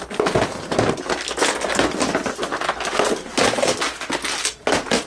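Full-size 14-inch plastic tackle boxes being lifted out of a fishing backpack and stacked on a table: a run of irregular hard plastic clacks and knocks over rustling of the bag.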